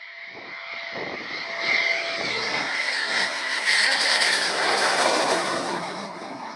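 Eurofighter Typhoon's twin jet engines passing low overhead on landing approach with the gear down: the jet noise and a whine build to a peak about midway, then the pitch drops as the aircraft passes and the sound fades away toward the runway.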